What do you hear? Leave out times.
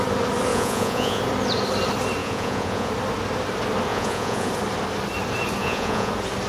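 Honey bees buzzing over an open hive while its frames are worked: a steady, even drone.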